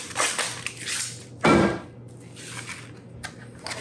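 A tube of refrigerated crescent roll dough being opened: the paper wrapper peeled off in rustling tears, then one louder pop a little under two seconds in as the can bursts open.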